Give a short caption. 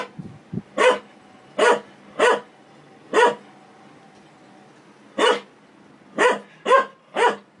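A shepherd-type dog barking at a front-loading washing machine as its drum turns: about twenty short, sharp barks, some single and some in quick runs of two or three.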